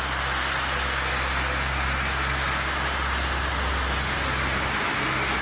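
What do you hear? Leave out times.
Steady rain drumming on a corrugated metal roof: a constant, even hiss.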